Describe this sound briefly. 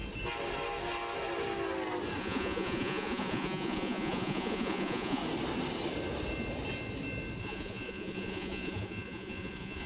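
Double-stack intermodal container train of well cars rolling steadily past close by, wheels on the rails.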